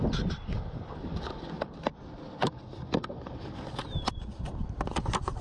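Handling noise in an aluminium boat: scattered sharp clicks and knocks over a low wind rumble on the microphone, with a brief squeak about four seconds in. The clicks crowd together near the end as the snap lid of a plastic bait cup is pried off.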